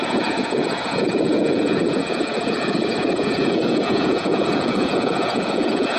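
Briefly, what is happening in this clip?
Boeing 777-300ER's GE90 jet engines at takeoff thrust as the airliner climbs away: a loud, steady, crackling rumble.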